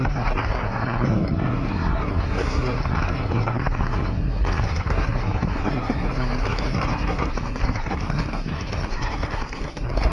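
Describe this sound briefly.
Mountain bike running chainless down a rough downhill trail: wind rushing over the microphone with the steady rattle and knocking of the bike and tyres over dirt and rocks.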